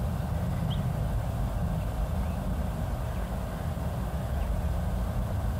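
Steady low outdoor background rumble, with one short, faint bird chirp about a second in and a few fainter chirps later.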